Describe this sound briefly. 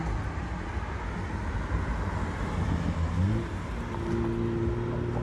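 A performance car's engine accelerating hard.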